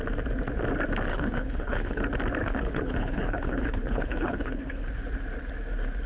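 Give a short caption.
Vehicle engine running steadily while driving along a rough dirt track, with a low rumble.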